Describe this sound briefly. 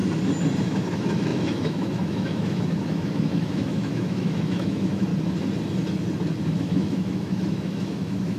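Freight train of boxcars and covered hopper cars rolling past through a road crossing: a steady noise of wheels on the rails, heard from inside a stopped car.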